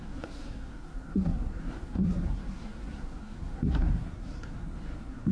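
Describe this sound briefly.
Marker pen writing on a whiteboard: a series of short strokes and taps.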